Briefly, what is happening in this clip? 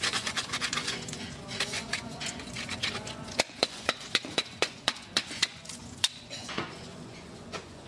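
Meat roasting on metal churrasco skewers over a grill.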